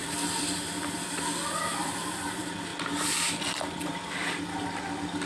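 Pot of water with whole spices bubbling faintly at a rolling boil, over a steady low hum. A few short taps and rustles come about three seconds in.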